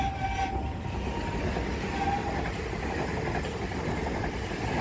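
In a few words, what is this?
freight train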